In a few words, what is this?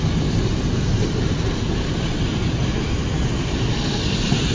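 steam locomotive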